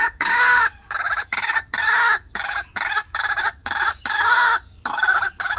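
White-breasted waterhen (ruak-ruak) calling loudly, a run of about a dozen rough notes at roughly two a second with short gaps between them.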